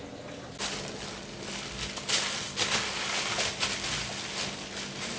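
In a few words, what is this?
plastic bag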